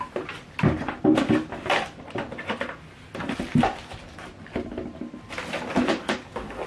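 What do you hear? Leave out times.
Handling noise from plastic soundbar towers and cables being moved about and set down on a table: irregular clusters of clicks, knocks and light clattering.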